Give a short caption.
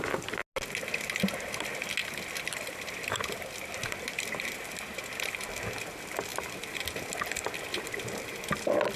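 Sea water heard through a camera held underwater: irregular clicks, crackles and bubbling with swirling water movement.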